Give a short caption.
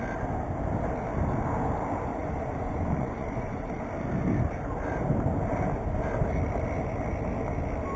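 BMX bike rolling along a concrete path, its tyre noise under wind buffeting the microphone.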